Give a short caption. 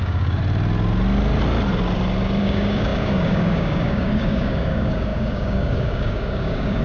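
A Honda parallel-twin motorcycle under way, heard from the rider's seat over a steady rush of wind.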